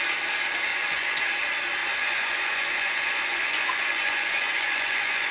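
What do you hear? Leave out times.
Kitchen tap running steadily into the sink as thistle roots are rinsed under the stream.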